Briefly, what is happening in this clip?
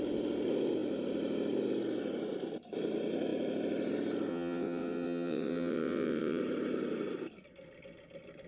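Simulated engine sound from the Reely sound module in a 1:10 RC Ford Bronco Ranger XLT crawler, rising and falling in pitch as the throttle is worked.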